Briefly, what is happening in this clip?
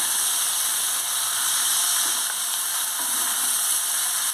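Chopped onions, green capsicum and tomato frying with a steady sizzle in a steel kadai, stirred with a wooden spatula that scrapes and knocks lightly against the pan now and then.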